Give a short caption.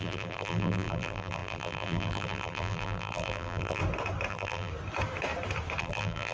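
Small hand tool clicking and scraping against a set-top box circuit board at its cable socket, in quick irregular clicks, as a solder point is cleaned up for soldering.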